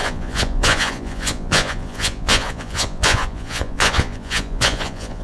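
A tarot deck being shuffled by hand: a steady run of short card slaps and clicks, about three a second.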